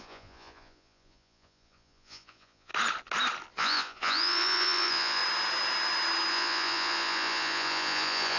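Cordless drill driving a self-tapping screw through a galvanized steel pipe strap into a wooden baseboard. About two and a half seconds in, the motor gives three short spin-up blips, then runs steadily for about five seconds before stopping near the end.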